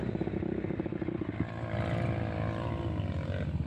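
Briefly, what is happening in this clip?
Small trail motorcycle engine revving hard and unevenly as it climbs a steep dirt hill, its pitch rising and falling with the throttle.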